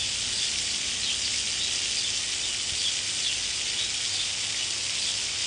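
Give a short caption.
Steady high-pitched insect chorus, an even hiss with faint repeated ticks over it.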